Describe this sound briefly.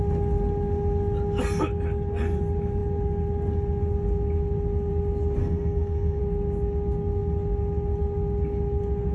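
Cabin noise of an Airbus A319 rolling out after landing, spoilers still raised.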